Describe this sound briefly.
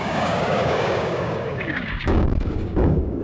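Rocket-propelled test sled's rocket motors firing as it races down the track.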